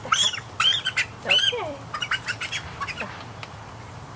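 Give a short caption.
A flock of young Cornish Cross broiler chickens making short, high peeping and squawking calls throughout.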